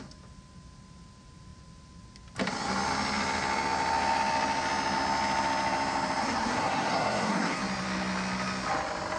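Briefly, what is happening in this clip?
Escalera electric stair-climbing hand truck's motor and gearbox whining steadily as it climbs over wooden steps on a nearly dead battery.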